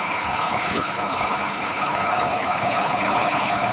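Espresso machine pump running steadily while pulling a double espresso shot, a constant mechanical hum that cuts off suddenly near the end as the shot is stopped.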